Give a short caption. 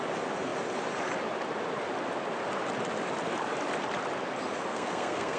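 A fast river running steadily over a rocky cobble bed.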